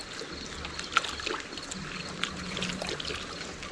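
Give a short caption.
Small waves lapping and sloshing against shoreline rocks.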